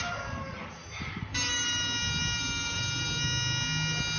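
Homemade IRF3205 MOSFET inverter and step-up transformer of a fish shocker buzzing with a steady high-pitched whine made of many even tones while driving a lit lamp. The buzz drops away just after the start and comes back about one and a half seconds in.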